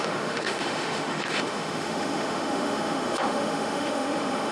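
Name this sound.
test probe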